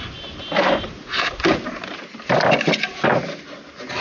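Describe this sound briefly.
Irregular knocks and scrapes of a rough-sawn 2x4 being handled, shifted and set down on a wooden cable spool.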